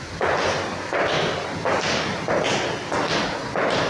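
Footsteps on a hard tiled floor: about six steps at walking pace, one every two-thirds of a second, each echoing briefly in an empty, unfurnished room.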